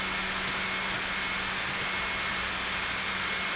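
Steady background hiss with a faint low hum, the recording's room and microphone noise, with a few faint clicks about a second and one and a half seconds in.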